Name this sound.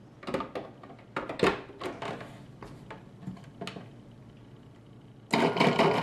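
food processor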